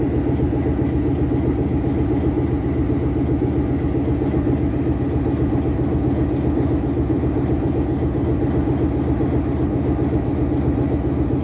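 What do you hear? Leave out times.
GE U20C diesel-electric locomotive's V8 diesel engine idling steadily with the train standing still.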